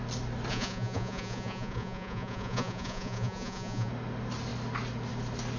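Room tone with a steady low hum, and a few faint, scattered clicks and rustles of small objects being handled.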